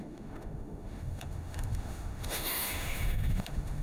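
Baitcasting reel's spool whirring as the line pays out on a cast, its pitch falling as the spool slows, ending in a sharp click. Wind and lapping water rumble underneath, with another click about one and a half seconds in.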